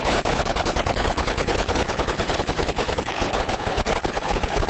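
Automatic rifles firing continuously on full auto, shots coming too fast to count, with no pause.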